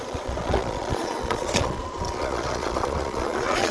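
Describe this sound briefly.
Redcat Ascent RC rock crawler climbing over a rock: a steady whine from its electric motor and gears, with the tires scrabbling and a few sharp knocks of wheels and chassis on stone.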